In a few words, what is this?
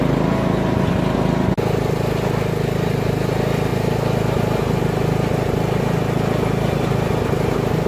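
lawn tractor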